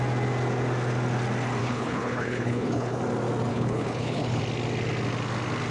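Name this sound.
tractor engine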